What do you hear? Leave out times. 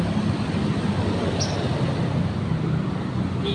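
Busy road traffic at close range.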